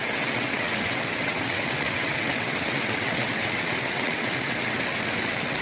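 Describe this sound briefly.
Partly frozen waterfall, its water pouring down between ice and snow-covered rocks: a steady, even rushing.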